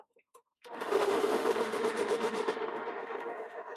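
Electric pencil sharpener running and grinding a pencil for about three seconds, starting about a second in after a few light clicks.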